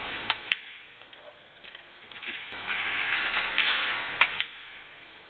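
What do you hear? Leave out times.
Snooker balls clicking as shots are played.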